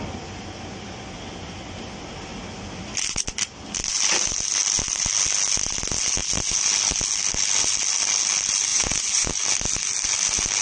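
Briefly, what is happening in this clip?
Stick (shielded metal arc) welding arc on a steel bar.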